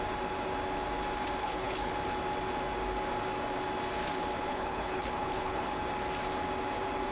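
Creality CR-10S Pro 3D printer's cooling fans running steadily: an even whirring hum with two steady whining tones and a few faint clicks.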